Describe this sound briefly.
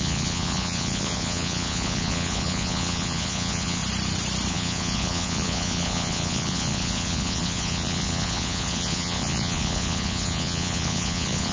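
Engine-driven corn sheller running steadily under load as cobs are fed in: a loud, unbroken low engine hum beneath a steady high hiss.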